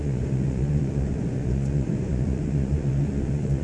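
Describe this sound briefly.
Steady cabin noise of a jet airliner in flight: a constant low rumble of engines and airflow heard from inside the cabin.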